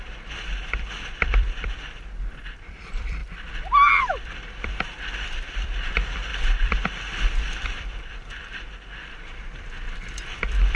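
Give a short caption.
Mountain bike descending a rough dirt trail at speed, heard from a helmet camera: wind buffeting the microphone, with the bike rattling and clicking over the stones and ruts.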